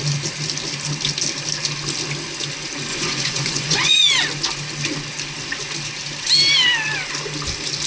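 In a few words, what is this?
tap and kitten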